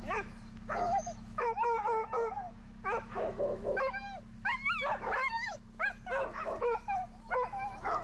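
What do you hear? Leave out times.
A yard of sled dogs barking, yipping and howling, many at once and without a break, over a steady low hum.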